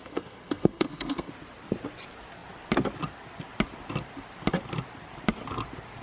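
Irregular metal clicks and taps as pliers grip and turn the nuts on a steel U-bolt antenna mount bracket, tightening it down, with small clusters of knocks now and then.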